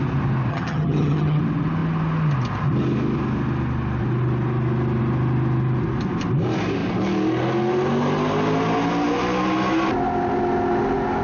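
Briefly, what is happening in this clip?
Audi R8's 4.2-litre V8 with an Armytrix aftermarket exhaust, heard from inside the cabin in a road tunnel, revved hard through the gears. The engine pitch climbs and drops again several times.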